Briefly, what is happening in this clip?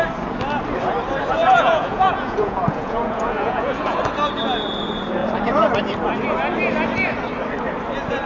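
Indistinct shouts and calls from players on an outdoor football pitch, with a few sharp knocks scattered through.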